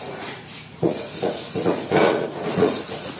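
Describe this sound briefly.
A kitchen knife sawing back and forth through a loaf of bread, a dry, irregular rasping of the blade through the crust.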